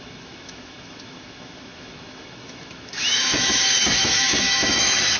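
Cordless drill/driver run for about two seconds, a steady whine, driving a screw into the sheet-metal access panel of an air handling unit. It comes in about two and a half seconds in, after a stretch of lower steady background noise.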